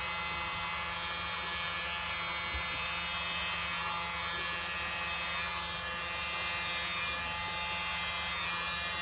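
A small handheld electric air blower running steadily, a motor hum with a whine, as its air stream pushes wet acrylic paint outward on a tile to open a bloom.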